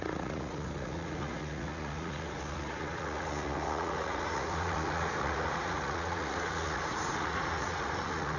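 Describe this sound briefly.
Air ambulance helicopter idling on the ground just after landing, turbine engine and main rotor still running.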